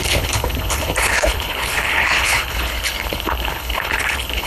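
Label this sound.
packaging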